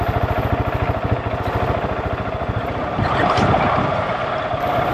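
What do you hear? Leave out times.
GasGas ES700's single-cylinder four-stroke engine running steadily under way on a trail ride, swelling a little in loudness now and then.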